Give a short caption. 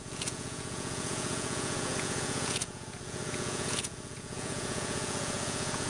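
A small engine running steadily, dropping off briefly a few times and picking up again.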